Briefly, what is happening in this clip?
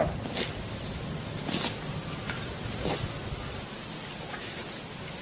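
Steady high-pitched insect drone, with a few faint ticks scattered through it.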